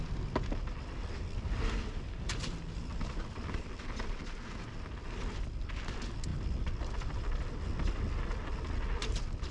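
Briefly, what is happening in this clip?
Wind buffeting the microphone of a camera on a mountain bike riding fast down dirt singletrack: a steady deep rumble, with the knobby tyres on dirt and the bike's chain and parts rattling over bumps, and now and then a sharper knock.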